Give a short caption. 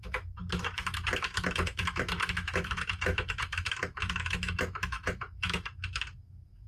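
Typing on a Royal Kludge RK Sink87g tenkeyless mechanical keyboard with RK brown tactile switches: quick runs of key clicks.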